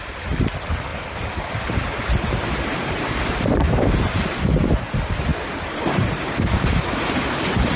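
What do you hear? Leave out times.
Surf breaking and washing against the rocks of a jetty, with wind buffeting the phone's microphone.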